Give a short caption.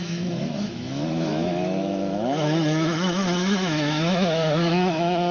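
KTM 125cc two-stroke motocross bike engine being ridden hard, its pitch rising and falling again and again with the throttle and gear changes.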